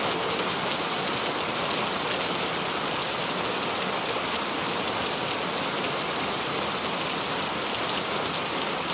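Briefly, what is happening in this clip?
Steady rainfall.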